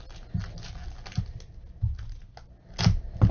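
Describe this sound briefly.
A trading-card box and its foil pack wrapper being opened by hand.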